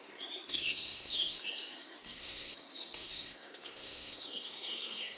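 Birds chirping in short calls over insects trilling in patches of high hiss that start and stop, with a fast, even insect trill near the end.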